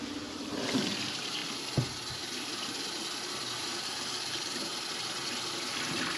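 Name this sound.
faucet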